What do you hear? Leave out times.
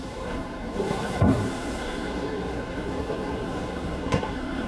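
Sound inside an E217-series commuter train car standing at a station.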